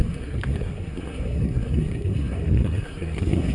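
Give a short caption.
Mountain bike riding fast down a rough dirt singletrack: wind buffeting the microphone over a steady rumble, with uneven jolts and rattles as the bike bounces over the ground.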